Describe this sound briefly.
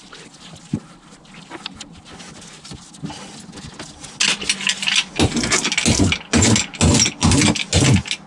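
Paintbrush stroking and dabbing epoxy resin into fiberglass cloth: a few faint clicks.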